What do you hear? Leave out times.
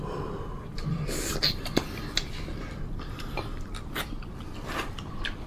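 Close-up eating sounds: a person biting, chewing and sucking at braised pork on the bone, with lip smacks and breaths through the nose. Short clicks of chopsticks and wet mouth noises come scattered throughout.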